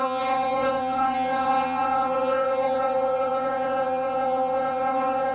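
A ship's horn sounding one long, steady blast at a single unchanging pitch with many overtones.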